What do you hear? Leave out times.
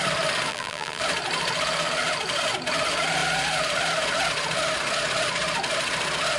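Handi Quilter longarm quilting machine stitching a dense meander filler at 11 stitches per inch. It runs steadily, its hum wavering up and down in pitch as the head is moved.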